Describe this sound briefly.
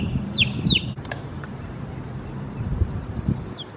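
Young chick peeping.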